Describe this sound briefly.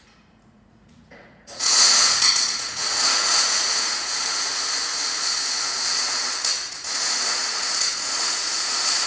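Electric arc welding on steel.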